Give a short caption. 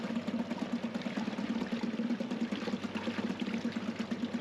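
2001 Yamaha 5 hp two-stroke outboard, a single-cylinder engine, running in a test barrel after being put into gear at idle.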